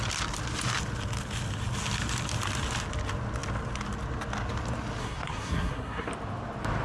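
Steady low rumble of road traffic. Over the first few seconds there are short crinkles from a plastic zip-top bag of frozen shrimp being handled.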